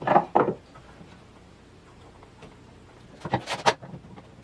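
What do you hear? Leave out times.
Scattered knocks and clicks of wooden frame parts and metal F-style bar clamps being handled and set in place on a workbench, about a dozen separate short sounds with quiet gaps between them.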